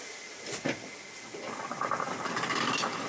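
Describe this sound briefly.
Tri-ang model train running on the track: a few light clicks.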